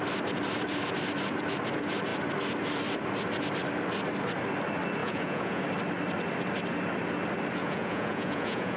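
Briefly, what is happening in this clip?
Heidelberg Speedmaster XL105 six-unit sheetfed offset press running: a loud, steady mechanical din with a fast, fine ticking over it.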